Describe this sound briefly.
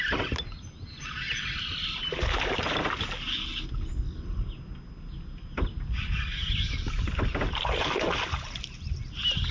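Open-air sound on the deck of a bass boat on a lake.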